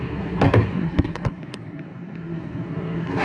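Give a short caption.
A few sharp metallic clicks and knocks of a hand tool being fitted to and worked on the starter's 17 mm mounting bolt, with a short rustle in between. A steady low hum runs underneath.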